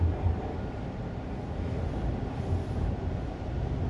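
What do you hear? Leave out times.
Toronto subway train heard from inside the car, accelerating away from a station: a steady rumble of motors and steel wheels on the rails.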